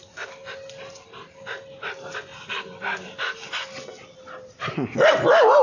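Kombai dog panting in quick, regular breaths, then, near the end, a loud whining call whose pitch wavers up and down.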